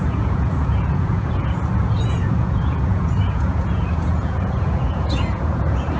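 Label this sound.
kitten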